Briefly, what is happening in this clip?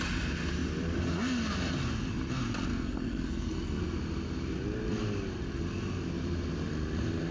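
Sport motorcycle engine: a short rev blip while stopped.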